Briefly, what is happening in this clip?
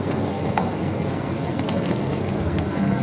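Wire whisk stirring gram flour and water into a thick paste in a glass bowl: a steady, fairly quiet wet scraping, with scattered light clicks of the whisk against the glass.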